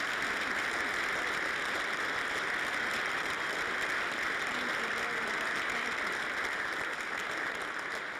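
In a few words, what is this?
applause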